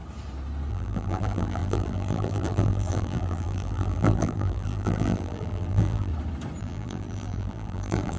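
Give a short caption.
Front-loading garbage truck with a Curotto-Can cart grabber: its diesel engine runs steadily, with sharp air-brake hisses.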